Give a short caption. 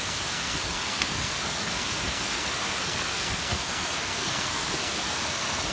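Rushing of a flash flood's front, a surge of muddy water pushing logs and branches down a dry wash.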